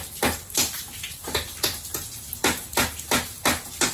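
Hand hammer driving nails into a wooden furring strip against fascia board: about a dozen quick, sharp blows, roughly three a second, tacking the strip in place.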